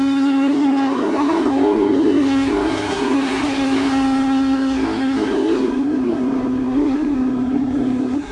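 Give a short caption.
Union Pacific Big Boy No. 4014, a 4-8-8-4 steam locomotive, blowing its deep chime steam whistle in a series of long blasts with brief gaps.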